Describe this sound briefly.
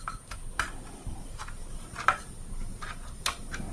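Irregular small clicks and taps of needle-nose pliers and plastic parts as wires are worked back into the connector on a Dyson V10 handle's circuit board.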